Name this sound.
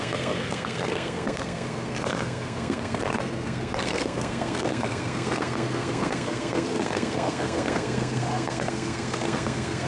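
car engine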